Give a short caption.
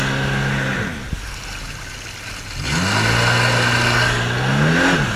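Mercury outboard motor running, its engine speed rising and falling again and again in quick surges with a few longer steady stretches.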